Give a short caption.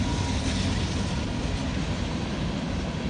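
Union Pacific GE AC44CW locomotive horn sounding for a grade crossing.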